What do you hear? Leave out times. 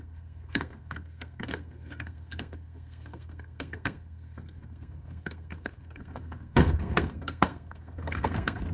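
Plastic side bracket of a Samsung RF4287HARS freezer drawer being handled and fitted onto its rail: a run of light, irregular plastic clicks and taps over a low steady hum.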